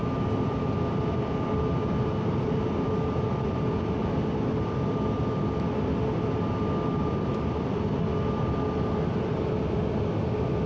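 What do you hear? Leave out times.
Cabin noise inside a Bombardier CRJ900 regional jet climbing after takeoff: the steady rush and drone of its two rear-mounted General Electric CF34 turbofans and the airflow, with a few constant tones over it.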